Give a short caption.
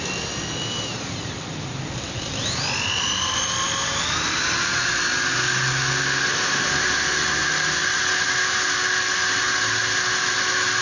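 Corded electric drill clamped in a bench vise and run as a makeshift lathe, turning a white plastic (Superlene) valve blank held in its chuck.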